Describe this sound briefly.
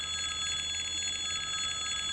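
Russian level-crossing electric warning bell ringing continuously.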